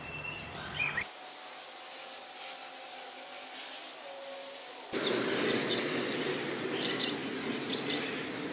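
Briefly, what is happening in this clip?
Birds chirping and calling.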